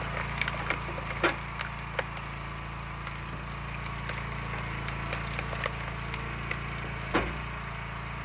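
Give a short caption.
Eastonmade 12/22 hydraulic wood splitter at work: its engine runs steadily while logs are split, with wood cracking and splintering and several sharp cracks and knocks of splitting rounds and falling pieces.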